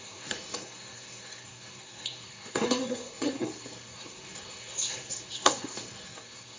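Pakoras frying in hot oil in a kadhai, a steady sizzle, with clinks and scrapes of a perforated metal skimmer against the pan as they are lifted out, the loudest knocks about two and a half and five and a half seconds in.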